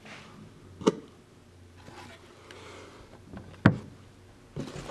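Wooden skateboard decks being handled and set down on a counter beside a cardboard box. Two sharp knocks, one about a second in and a louder one near four seconds, then rustling near the end.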